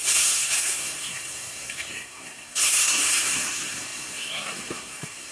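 Spinach and gram-flour batter sizzling as it is dropped into hot mustard oil in a kadai. One burst of sizzle starts at once, a second begins about three seconds in as the next fritter goes in, and each fades as it settles.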